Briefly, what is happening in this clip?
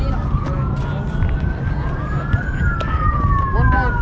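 Emergency-vehicle siren wailing.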